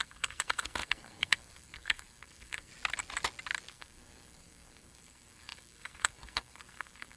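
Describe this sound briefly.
Typing on an old iMac keyboard.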